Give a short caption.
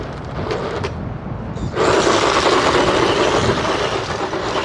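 Tamiya Hornet electric RC buggy driven hard over sandy gravel: its brushed electric motor and gears whirring under throttle while the tyres scrape and spray grit.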